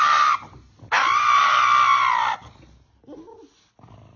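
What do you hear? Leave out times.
Pug screaming while its nails are clipped: two long, high, held cries.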